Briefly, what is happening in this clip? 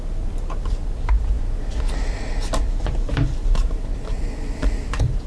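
A stack of glossy football trading cards being flipped through by hand: irregular soft clicks and snaps of card edges, with a few brief sliding swishes as cards are slid off the stack.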